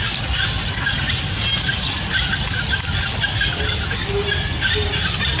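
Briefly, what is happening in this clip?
Outdoor ambience: a steady low rumble under many small, quick bird chirps.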